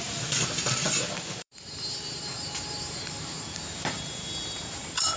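Insects chirping steadily in the background, broken by a few sharp clicks and knocks. The loudest click comes shortly before the end with a brief ringing tone. The sound drops out completely for a moment about one and a half seconds in.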